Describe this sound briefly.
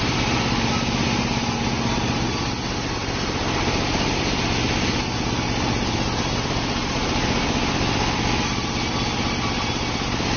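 Engine-driven sawmill saw running steadily, a constant engine drone under the hiss of the blade cutting Merkusii pine, the hiss swelling and easing as boards and logs go through.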